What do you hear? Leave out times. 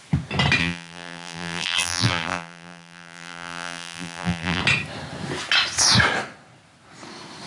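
Dive weights on a weight belt clinking together during deadlift repetitions.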